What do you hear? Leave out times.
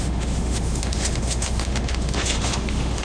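A steady low engine hum under a run of small clicks, scrapes and crinkles from a spoon, a glass French press and a coffee bag being handled.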